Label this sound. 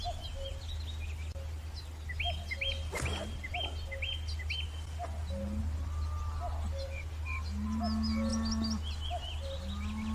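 golf shot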